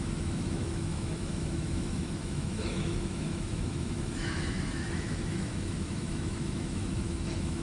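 Steady room noise in a lecture hall with no speech: a low, even rumble with one faint constant hum running under it.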